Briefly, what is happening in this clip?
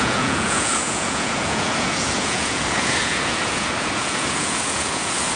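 Shinkansen bullet train passing close by at speed through a station.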